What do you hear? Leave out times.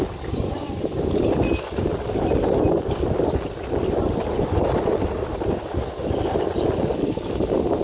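Wind gusting against the microphone, a rumbling rush that rises and falls.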